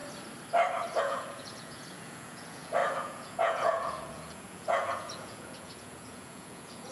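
A dog barking, about six short barks, some in quick pairs, over roughly four seconds, above a steady background hum.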